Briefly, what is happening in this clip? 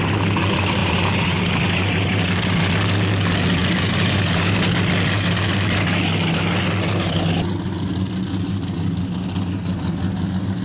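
Supercharged engine of an Outerlimits performance powerboat idling with a deep, steady drone.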